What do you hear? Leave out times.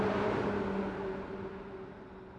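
JR 115 series electric train running away after passing.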